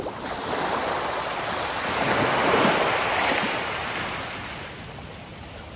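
A small wave washing up onto a sandy beach and drawing back: a hiss that swells for about three seconds and then fades away.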